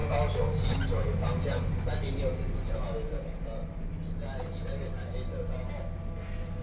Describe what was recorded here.
Messages broadcast station, Station platform, Trains arrive, Binaural recordings, Zoom H4n+ Soundman OKM II